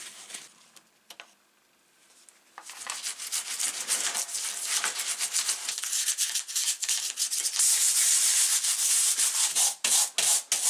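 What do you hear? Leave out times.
Scattered clicks and scrapes of a screwdriver and small plastic and metal parts as an angle grinder is taken apart.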